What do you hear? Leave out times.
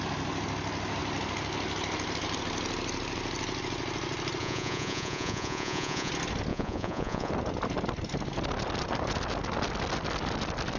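Straight-piped Generac 38 hp four-stroke engine of a powered paraglider trike, turning a three-blade 72-inch prop, idling steadily.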